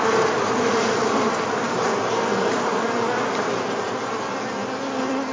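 Dense, steady buzzing hum of a crowded honeybee colony on the comb inside the hive, many bees at once with a low drone under it.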